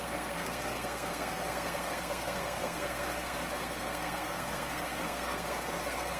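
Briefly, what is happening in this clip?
Milling machine running off a phase converter, a steady machine hum, while the first tooth of a 19-tooth gear is cut.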